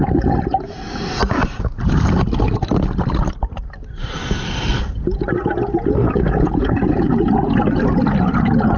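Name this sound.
water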